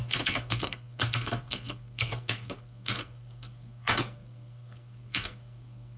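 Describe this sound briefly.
Typing on a computer keyboard in several quick runs of keystrokes separated by pauses, ending in a few single key presses, over a steady low hum.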